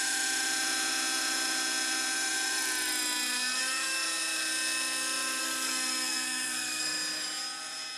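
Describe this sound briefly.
Align T-Rex 600 Nitro RC helicopter's OS .50 Hyper two-stroke glow engine running at flight speed, a steady high whine with the rotor.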